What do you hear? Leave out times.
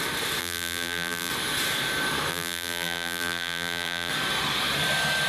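Roidmi R10 cordless stick vacuum's motor running with a steady high whine as the crevice tool sucks up a pile of grit and debris from carpet, the debris crackling through the nozzle.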